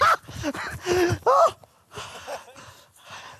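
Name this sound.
man's voice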